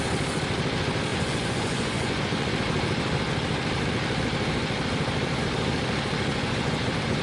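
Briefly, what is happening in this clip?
A 42-inch sawmill bandsaw running and sawing through teak wood: a loud, steady, unbroken machine noise with a hiss of the blade in the cut.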